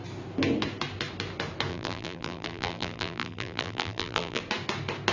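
Knife point jabbed rapidly through pizza dough into a metal pan, a fast, even run of sharp taps at about five a second starting about half a second in.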